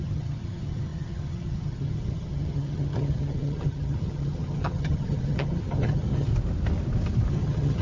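Road rumble from a moving car heard from inside, with a faint engine hum that rises slightly in pitch and a few sharp ticks.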